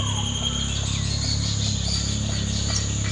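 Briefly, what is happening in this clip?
Natural night-time ambience: a steady high-pitched insect trill runs throughout.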